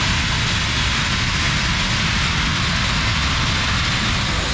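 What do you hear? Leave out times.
Sandblasting nozzle running continuously.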